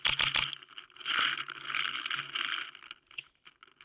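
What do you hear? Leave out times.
Paintball marker firing.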